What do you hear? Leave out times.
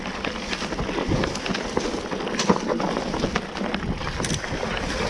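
Mountain bike riding over a rough, stony singletrack: a steady rush of tyre and wind noise with frequent small knocks and rattles from the bike.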